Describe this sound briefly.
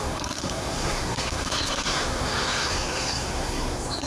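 Spinning fishing reel being cranked in short, irregular spells.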